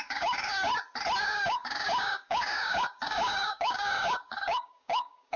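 White-breasted waterhen calling: a fast series of short, hooked notes, about three a second, with harsh croaking calls over them that drop out near the end, leaving only the repeated notes.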